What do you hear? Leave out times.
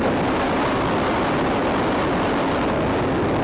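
Aircraft engine noise during a takeoff run.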